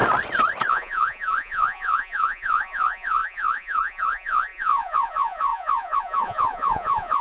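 A sharp collision bang, then a car alarm set off by the impact. It warbles rapidly up and down, switches about halfway to a repeated falling whoop about three times a second, and turns to a steady tone near the end.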